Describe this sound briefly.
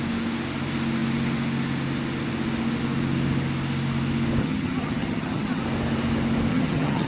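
Motorboat engine running steadily at an even pitch, with wind on the microphone.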